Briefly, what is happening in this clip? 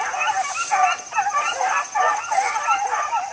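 A pack of beagles baying together, many overlapping voices calling one after another without a break, as hounds do when running a scent trail.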